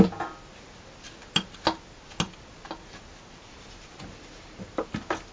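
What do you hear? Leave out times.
Metal clinks and knocks of engine parts and tools being handled during a motorcycle engine teardown.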